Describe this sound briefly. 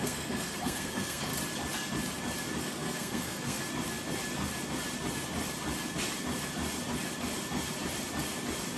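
Treadmill in use by a runner.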